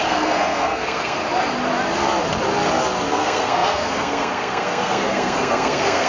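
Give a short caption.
A field of dirt-track sprint cars racing flat out. Their V8 engines run continuously, swelling and fading in pitch as the cars go past and round the turns.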